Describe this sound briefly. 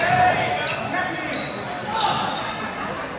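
Basketball game sound in a gymnasium: a basketball dribbling on the hardwood court amid indistinct shouts from players and spectators, echoing in the large hall.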